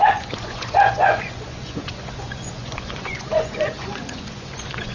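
Domestic ducks quacking on the water: three loud quacks in the first second and a half, then two softer ones about three and a half seconds in.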